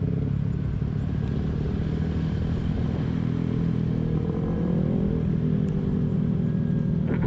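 Honda PCX150 scooter's engine running while riding, its pitch rising as it picks up speed about halfway through.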